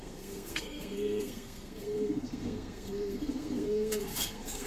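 Domestic pigeons cooing, several low coos one after another.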